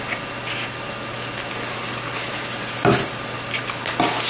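Small paper craft pieces being handled: faint scratching and rustling of a rolled card tube. A little past two and a half seconds in comes one sharp knock as the plastic tacky-glue bottle is set down on the table, followed by light scraping of paper.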